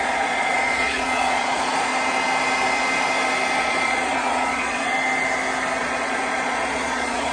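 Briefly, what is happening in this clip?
Handheld hair dryer running steadily, a rush of air with a steady motor whine, blowing fluid acrylic paint across a canvas in a Dutch pour.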